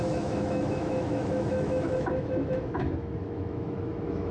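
MTR M-Train door-closing warning, a rapid repeated beeping with a hiss under it, ending as the sliding doors shut with two sharp knocks a little over two and three seconds in; a steady hum of the standing train goes on afterwards.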